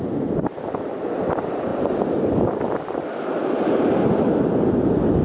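Strong wind buffeting the microphone over ocean surf breaking on the beach, a steady loud rush of noise.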